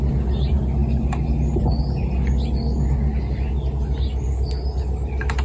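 Small birds chirping faintly and intermittently in the background over a steady low hum of outdoor noise, with a few soft clicks.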